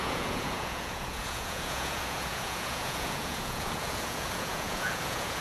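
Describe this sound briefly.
Small waves breaking and washing up over a sandy beach.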